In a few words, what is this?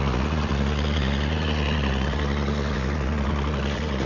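boat engine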